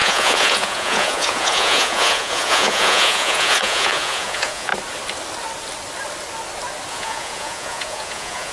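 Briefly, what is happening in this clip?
Rustling and light footsteps in dry grass, coming and going in patches, with scattered sharp clicks of the camera being handled.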